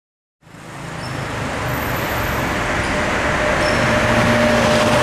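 City traffic noise fading in from silence and swelling steadily, a distant even rush.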